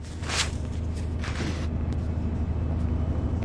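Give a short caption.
Arriva London bus engine running with a steady low drone, heard inside the passenger cabin.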